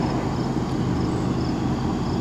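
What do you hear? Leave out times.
Distant diesel locomotive working hard under heavy throttle as it climbs a grade, a steady low drone that slowly grows louder as the train approaches. Insects chirp in a regular pattern throughout.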